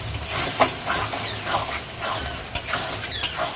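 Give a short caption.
Metal spatula stirring and scraping through frying masala and vegetables in a metal kadai, with repeated short scrapes and clicks against the pan over a steady sizzle of hot oil.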